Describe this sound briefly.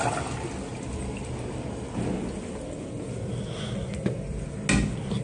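Toilet flushing repeatedly.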